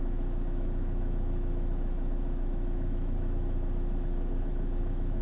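Steady low hum and rumble of a stationary car, heard inside the cabin, with a faint high tick about every second and a quarter.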